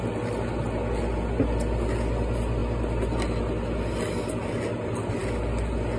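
Steady low background hum, with a few faint short clicks.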